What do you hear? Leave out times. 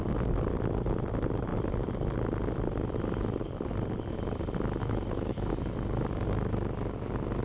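Go-kart engine running steadily at low speed, heard from the kart's onboard camera, with no sharp revving.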